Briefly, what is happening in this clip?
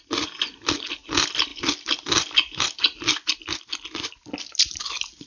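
Close-miked eating sounds: wet slurping and chewing of spicy instant black bean noodles, with crunchy bites.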